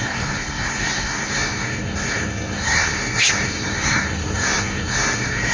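Crows cawing over and over, about two calls a second, with one brief, louder, sharper call a little before three and a half seconds in.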